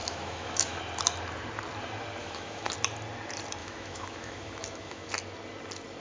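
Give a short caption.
A person chewing and eating close to the microphone, with frequent short, sharp mouth clicks and smacks scattered throughout, over a low steady hum.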